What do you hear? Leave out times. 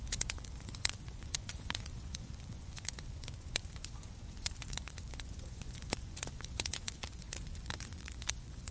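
Wood fire crackling: faint, irregular sharp pops and snaps over a low steady rumble.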